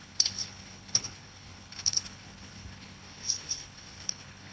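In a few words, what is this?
computer mouse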